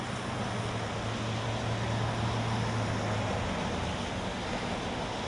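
Cars driving past on a rain-soaked road: tyres hissing on wet pavement over steady rain, with a low engine hum that swells and fades out about three and a half seconds in.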